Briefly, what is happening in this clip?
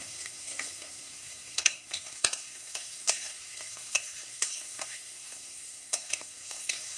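Chopped onion and browned garlic sizzling in oil in a stainless steel pot, with a metal spoon clinking and scraping against the pot as they are stirred.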